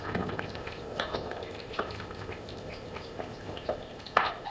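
Wooden spoon stirring chicken pieces in a sizzling tomato and garlic sauce in an aluminium pot, with a few sharp knocks of the spoon against the pot, the loudest near the end.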